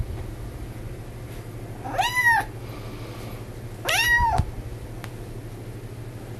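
Highlander kitten meowing twice, two short high meows about two seconds apart, each rising and then falling in pitch.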